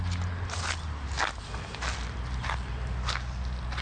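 Footsteps crunching through dry leaf litter and twigs, about one step every half second or so, over a steady low hum.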